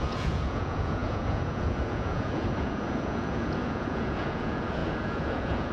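Inside an R68 subway car running between stations: steady loud running noise of wheels on rail and the car's running gear, with a thin steady whine over it and a faint click about half a second in.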